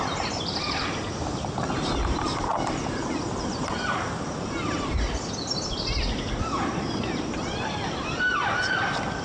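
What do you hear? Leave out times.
A herd of elk cows and calves chirping and mewing to one another.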